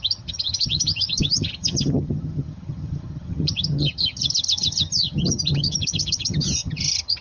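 Caged male European goldfinch (parva race) singing two long phrases of rapid, high notes, with a short pause between them about halfway. An irregular low rumble runs underneath.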